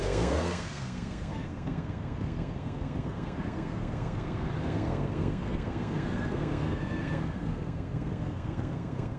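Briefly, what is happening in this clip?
Trials motorcycle engine revving in short bursts as the bike is ridden up a bank section, over the steady rush of a fast stream and wind.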